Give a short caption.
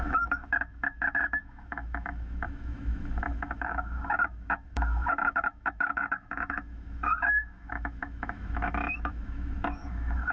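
Wind rushing over a wing-mounted camera's microphone in hang glider flight: a heavy, steady buffeting rumble, with irregular fluttering and brief whistles over it.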